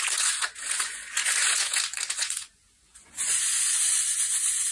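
A small plastic bag of diamond-painting drills crinkling and rustling as it is handled over a plastic tray, with small clicks. About two and a half seconds in the sound cuts out briefly, and a faint steady hiss follows.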